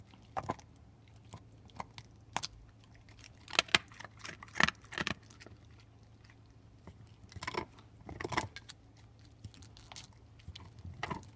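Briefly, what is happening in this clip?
A pit bull chewing on a beef bone.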